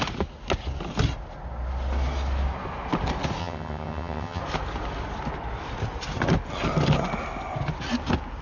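Plastic DVD and CD cases clacking against each other and cardboard rustling as gloved hands rummage through a box of discs, with a couple of louder knocks a little past the middle. A brief low hum sounds about one and a half seconds in.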